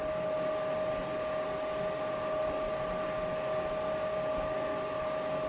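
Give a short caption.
Steady whir of a cryptocurrency mining rig's graphics-card fans, with a constant whine running through it.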